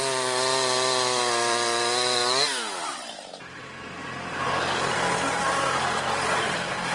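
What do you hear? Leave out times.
Chainsaw cutting a stump at ground level, its engine pitch rising and falling in the cut.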